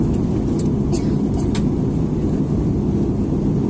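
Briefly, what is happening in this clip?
Steady low rumble of a jet airliner heard inside the cabin at a window seat over the wing: engine and airflow noise in flight.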